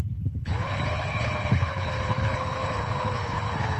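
Power drill driving a star-drive wood screw into a countersunk pilot hole in a pine 1x3 corner joint. The motor starts about half a second in and whines steadily, its pitch sagging slowly as the screw draws in under load. It stops abruptly as the screw head sits flat in the countersink.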